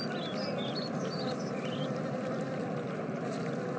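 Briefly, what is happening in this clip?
A steady, faint rushing noise like running water.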